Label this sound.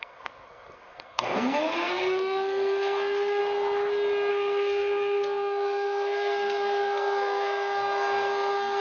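vacuum cleaner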